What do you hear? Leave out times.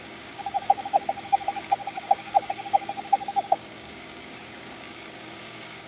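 Gilbert Erector DEW Line radar model running under its motor, a steady mechanical hum from the motor and gearing.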